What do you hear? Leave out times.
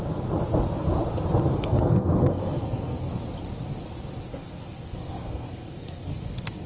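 Steady rain with drops ticking close by, and thunder.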